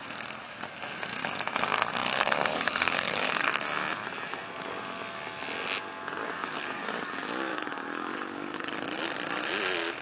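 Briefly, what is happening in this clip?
A pack of vintage motocross bikes racing on a dirt track, their engines revving and rising and falling in pitch through the gears.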